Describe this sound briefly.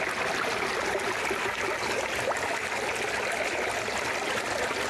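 Shallow mountain stream rushing and splashing over granite rocks, heard close up as a steady rush of water.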